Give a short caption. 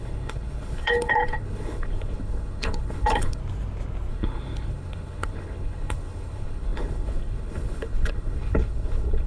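Metallic clicks and clinks of hydraulic quick-coupler hoses being uncoupled from a tractor's front-end loader valve and dust caps pushed into the couplers.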